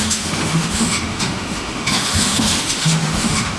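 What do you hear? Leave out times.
Vertical form-fill-seal packing machine running through its bagging cycle.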